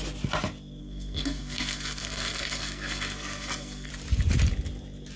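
Tissue paper crinkling and rustling as a cardboard mailer box is opened and a tissue-wrapped package is lifted out, with a few sharp cardboard clicks and a low bump about four seconds in.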